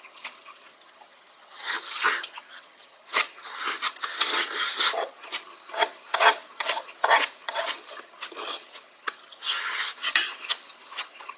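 Close-miked mukbang eating sounds: a wooden spoon scraping rice across a black grill pan in a run of irregular scraping strokes, with chewing of kimchi and rice in between.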